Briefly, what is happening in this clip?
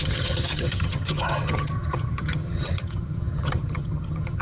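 Light, irregular clicks and taps of an insulated ground wire being handled and hooked onto a metal ground-rod clamp.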